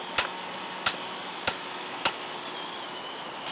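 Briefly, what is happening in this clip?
Wooden mallet striking the top of a wooden stake, driving it into garden soil with sharp knocks.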